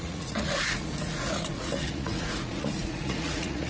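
Wooden rolling pin rolling maida dough thin on a wooden roti board: faint rubbing with a few light knocks and ticks.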